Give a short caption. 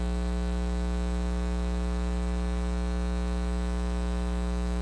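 Steady electrical mains hum, a low buzz with a dense stack of overtones and no change in level or pitch.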